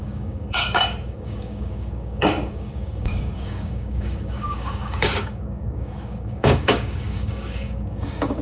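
Short knocks and clinks of espresso gear being handled: a metal spoon, the aluminium portafilter and its dosing funnel tapped and set down on a stainless-steel counter. The loudest come as a pair about half a second in and another pair near six and a half seconds in, with lighter taps between.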